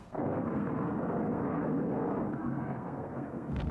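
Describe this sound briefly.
Muffled rumble of explosions.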